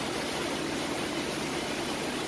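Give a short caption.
Heavy rain pouring down steadily as a dense, even hiss.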